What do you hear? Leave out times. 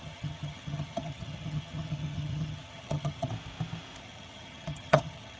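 Computer keyboard keys pressed one at a time as a file path is edited: a few scattered clicks.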